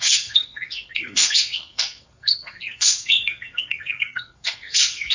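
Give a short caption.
Budgerigar chattering.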